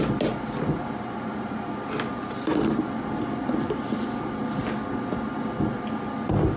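Handling knocks of a plastic jar of starch: sharp clicks of a porcelain spoon against the jar near the start and again about 3 s in as the screw lid goes on, then a dull thump near the end as the jar is set down on a plastic cutting board.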